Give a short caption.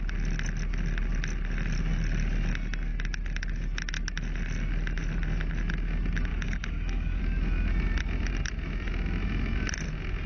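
Cruiser motorcycle engine running steadily at road speed, with wind buffeting a handlebar-mounted microphone.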